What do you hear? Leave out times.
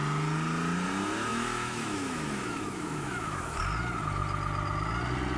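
A vehicle engine accelerating hard.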